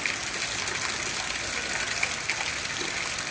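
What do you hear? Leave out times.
Heavy rain falling steadily onto a flooded street, a dense hiss of drops splashing into standing water.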